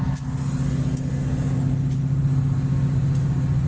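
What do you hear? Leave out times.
Metra commuter train standing at the platform with its diesel locomotive idling: a steady low hum that holds throughout, with a few faint knocks on top.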